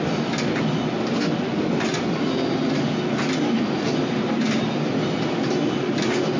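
Container gantry crane running: a steady low mechanical rumble with sharp clicks or clanks coming about once a second at irregular spacing.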